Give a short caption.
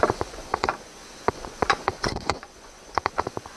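Irregular sharp metallic clicks and taps, some in quick little clusters, of a hand tool working the locked bolts on a 1999 Honda 8 hp four-stroke outboard's midsection.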